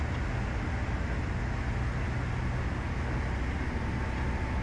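Steady drone of a Breezer B600 light aircraft's piston engine and propeller heard from inside the cockpit, at approach power on final with landing flaps set.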